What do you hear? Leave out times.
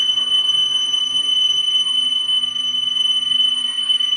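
Steady high-pitched alarm tone from the replacement BMS on a Begode Master battery pack, sounding while its cell leads are being soldered on; it gets louder with each added connection.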